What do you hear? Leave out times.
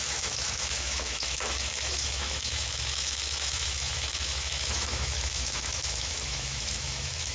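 Hot oil sizzling steadily as food deep-fries in a steel kadai.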